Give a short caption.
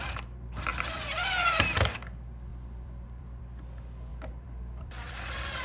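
Cordless drill driving fine-thread pocket-hole screws into walnut.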